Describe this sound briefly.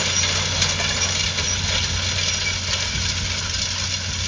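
Tractor engine running steadily.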